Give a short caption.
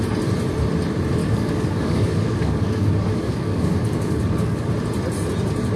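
Steady low rumble of a passenger train rolling along the track, heard from inside the carriage.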